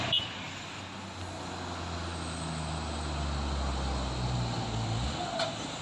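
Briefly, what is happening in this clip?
Heavy diesel trucks climbing slowly up a steep grade.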